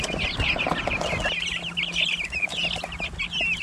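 A flock of three-week-old broiler chicks peeping constantly, many short high chirps overlapping.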